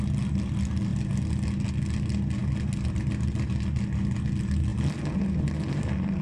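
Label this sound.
race car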